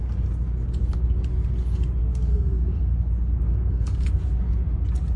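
Scissors snipping a few times, cutting a sheet of thermal pad to size, over a steady low hum.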